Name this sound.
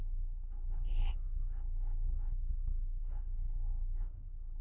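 whimper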